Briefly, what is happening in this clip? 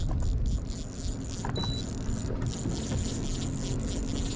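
Wind on the microphone and a low rumble on a bass boat.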